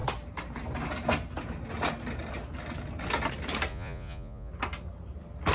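Irregular light clicks and knocks from handling a gas pressure washer on concrete, with one loud sharp knock near the end. The engine is not running.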